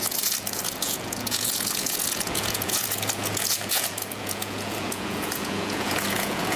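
Foil wrapper of a 2015 Topps Museum Collection baseball card pack crinkling as it is handled and torn open, a dense, irregular crackle over a steady low hum.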